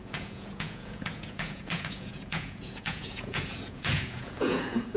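Chalk writing on a blackboard: a series of short, sharp taps and light scrapes as each stroke is made.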